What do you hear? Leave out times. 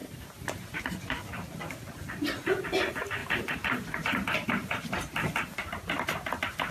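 Pencils writing on paper at classroom desks.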